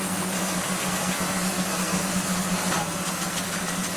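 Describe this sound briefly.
Over-the-row olive harvester working along a row of trees, its diesel engine and harvesting mechanism running steadily with a constant hum and dense mechanical clatter.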